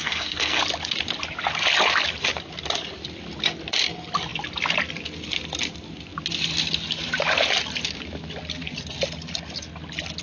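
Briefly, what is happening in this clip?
Shallow swamp water sloshing and splashing in irregular bursts as a tajur set-line rod is planted and the spot cleared.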